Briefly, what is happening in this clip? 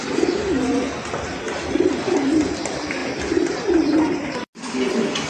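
Domestic fancy pigeons cooing, a string of repeated low, rolling coos.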